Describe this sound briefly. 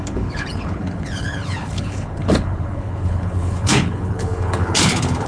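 Truck camper entry door being unlatched and opened: a few sharp clicks and knocks.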